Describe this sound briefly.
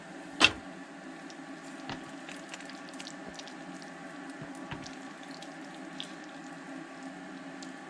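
A wooden spoon stirring and scooping thick, wet slow-cooked stew in a crock pot, with small clicks and scrapes.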